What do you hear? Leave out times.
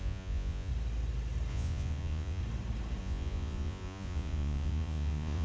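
City street ambience: a steady low rumble of vehicle traffic, with faint voices.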